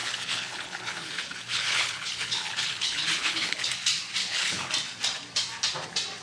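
Plastic bag of shredded Parmesan crinkling as the cheese is shaken and sprinkled out by hand, in quick irregular crackles.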